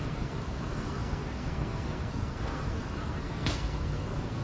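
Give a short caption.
Outdoor city-park ambience.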